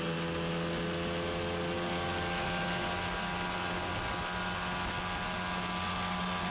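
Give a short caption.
Small outboard motor pushing an open dinghy across the water.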